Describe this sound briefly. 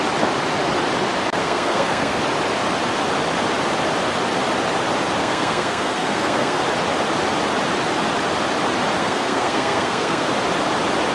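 Steady, even rushing noise with no distinct events, of the kind made by running water.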